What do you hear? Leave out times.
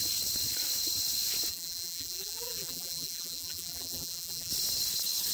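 Steady high-pitched chorus of insects, a continuous shrill drone, over a low rustling outdoor background.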